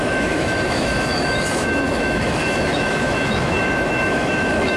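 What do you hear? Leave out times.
Freight train of autorack cars rolling steadily past a level crossing, with wheels clattering on the rails. The level-crossing bell rings the whole time.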